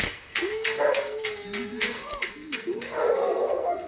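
A dog whining, its drawn-out cries sliding up and down in pitch, over a scatter of short sharp clicks.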